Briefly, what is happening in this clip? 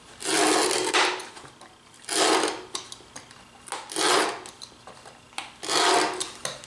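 Utility-knife blade scoring thin 3 mm plywood underlayment.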